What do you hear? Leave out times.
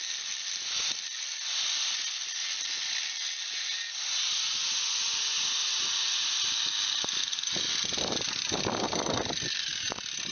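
Electric angle grinder cutting into a conch shell to make a conch horn, giving a steady high-pitched grinding noise.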